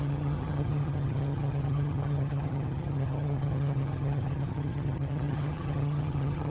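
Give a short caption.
Single-cylinder four-stroke engine of a 2001 Honda Recon 250 ATV running steadily under way on a dirt trail.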